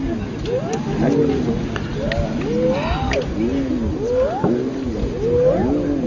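Spotted hyenas whooping: a run of rising, pitched calls about one a second, some overlapping. The call is taken by the onlookers as a call for help.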